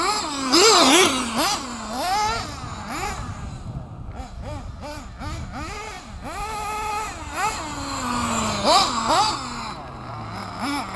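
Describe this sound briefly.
Small nitro glow engine of an RC buggy revving up and down over and over as it drives, its high pitch rising and falling with the throttle.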